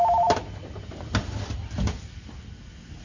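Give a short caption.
A telephone ringing with a two-tone trill.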